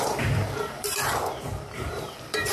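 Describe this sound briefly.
Metal clanks and scrapes from a steel spatula and lid against a metal kadai as boiled yellow peas are stirred to check whether they are cooked. About four sharp clanks, the first ringing briefly.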